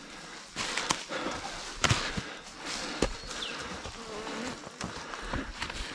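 Footsteps crunching through dry leaf litter and brush, with insects buzzing and a bird giving a short falling whistle twice, about four seconds apart.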